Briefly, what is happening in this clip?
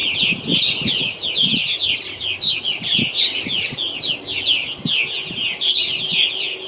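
A colony of purple martins chattering: a dense, continuous stream of quick chirping calls from many birds at once, with a few sharp high notes.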